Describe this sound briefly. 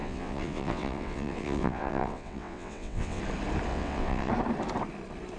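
Electric mountain bike riding down a dirt forest trail: knobbly tyres rumbling over dirt and leaves, with the bike knocking and rattling over bumps, and wind rumbling on the microphone.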